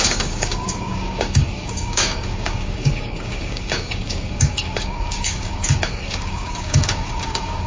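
High-heeled shoes stepping down the rungs of a metal ladder: a sharp click and a dull knock about once every second or so, six or seven steps.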